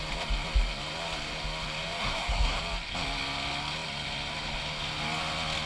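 Honda CRF250 dirt bike's single-cylinder four-stroke engine, fitted with an HGS aftermarket exhaust, running at a steady low throttle on a rocky trail. It eases off briefly about two and a half seconds in and rises in pitch as it picks back up. Low thumps come through from the bike jolting over rocks.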